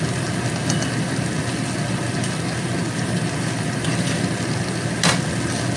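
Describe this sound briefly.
Ginisang kamatis sizzling faintly in a nonstick frying pan on an electric burner that has just been switched off, over a steady low hum.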